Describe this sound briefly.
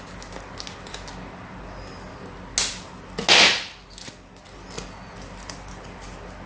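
A steel kitchen knife knocking against glass: one sharp click.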